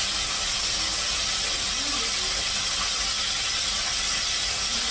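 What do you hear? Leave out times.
Breaded whiting fillets frying in hot oil in a deep fryer: a steady sizzling hiss.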